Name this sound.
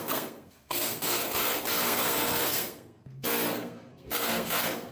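power drill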